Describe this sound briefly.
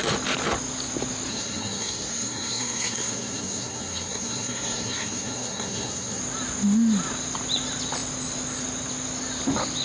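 Crickets chirring in one steady high tone throughout.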